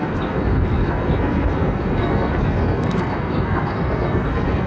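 Steam train with the SBB B 3/4 1367 locomotive crossing a viaduct, heard from afar as a steady low rumble.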